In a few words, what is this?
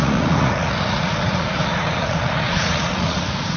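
excavator, birds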